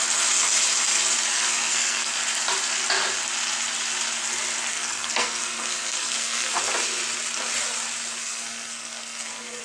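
Tamarind juice poured into onions frying in hot oil in a wok, the oil sizzling up as it goes in and settling into a steady sizzle. A wooden spatula stirs the mixture, knocking lightly on the pan a few times.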